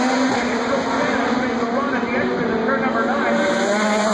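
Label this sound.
race car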